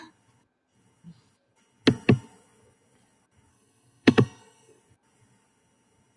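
Two pairs of sharp clicks or taps, about two seconds apart, each pair a quarter-second double stroke, over quiet room tone.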